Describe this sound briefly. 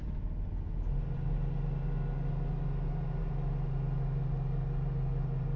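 Engine of a 1984 Toyota Sunrader, a Toyota 22R four-cylinder, pulling steadily uphill under load, heard from inside the cab.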